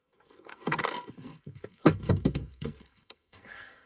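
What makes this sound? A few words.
cordless drill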